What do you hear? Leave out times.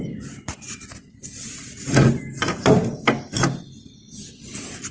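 Steel gears and shafts clinking and knocking against the cast gearbox housing of a Taral M51 walking tractor as the gear cluster is worked into place by hand.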